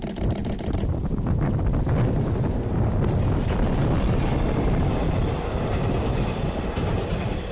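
An EF81 electric locomotive hauling four KiHa 48 railcars passing on the track: a steady rush of running gear and wheels on rail that grows loud about two and a half seconds in as the train draws level, and carries on as the cars roll by.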